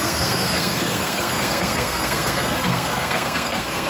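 Toy electric trains running on a model layout's metal track: a steady rumble of motors and wheels, with faint clicking toward the end.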